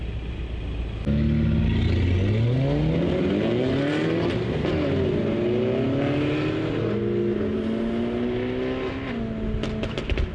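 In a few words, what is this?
car exhaust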